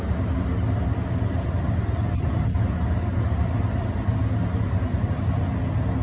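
Water running into a bathtub, a steady low rush that cuts off suddenly about six seconds in.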